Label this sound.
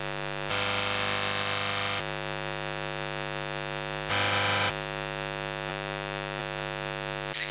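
applause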